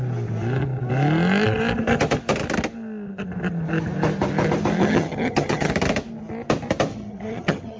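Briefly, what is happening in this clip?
A modified car's engine revved up and down repeatedly.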